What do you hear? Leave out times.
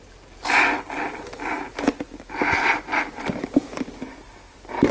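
Toilet bowl cleaner draining from an upturned plastic bottle into a rusty steel fuel tank through its filler neck.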